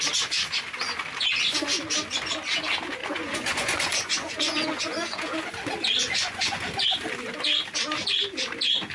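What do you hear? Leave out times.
Domestic pigeons in a loft cooing.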